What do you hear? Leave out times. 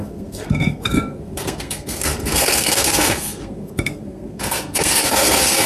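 Metal forks clinking and scraping on plates, with irregular knocks of tableware being handled while eating.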